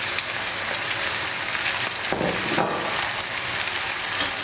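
Pieces of pollock fillet sizzling steadily in hot sunflower oil with fried onions in a frying pan on high heat.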